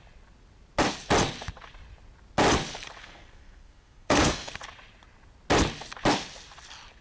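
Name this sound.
rifle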